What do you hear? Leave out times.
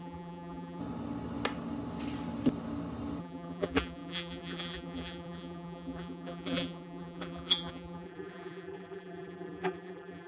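Kitchen handling sounds: scattered clicks and clinks of a metal pizza wheel and utensils against a ceramic plate and baking tray as a crisp tortilla pizza is cut, over a low steady hum.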